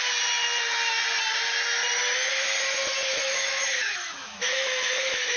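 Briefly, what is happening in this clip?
A handheld trim router runs at high speed, cutting a groove into the particleboard sled base. Its whine dips in pitch and recovers as the bit is loaded.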